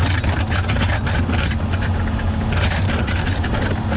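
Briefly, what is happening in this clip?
John Deere 7810 tractor's diesel engine running steadily under load, pulling a five-bottom moldboard plow through the field.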